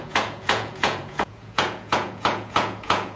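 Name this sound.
knife chopping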